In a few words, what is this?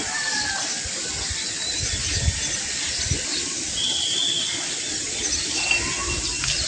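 birds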